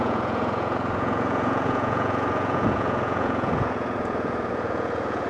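Kawasaki KLR650's single-cylinder four-stroke engine running steadily.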